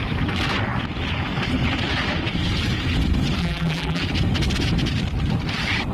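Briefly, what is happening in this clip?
Wind buffeting the microphone on a moving motorcycle, over the low rumble of the bike's engine and tyres on the road.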